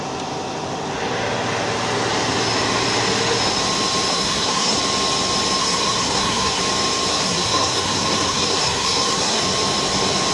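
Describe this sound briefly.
CNC vertical milling machine's spindle running and its cutter milling a workpiece clamped in a vise.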